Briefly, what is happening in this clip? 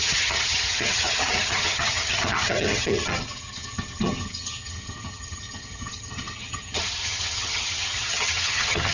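Tangra catfish frying in mustard oil in a metal kadai: a dense, steady sizzle with crackling from the oil, and a few sharp knocks of a metal spatula against the pan.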